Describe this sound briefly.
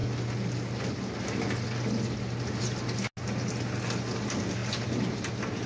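Dishwasher running its wash: the circulation pump hums steadily and the spray arm sprays water against the inside of the door, a pattering like rain, with few soap suds left after vegetable oil was added to break them down.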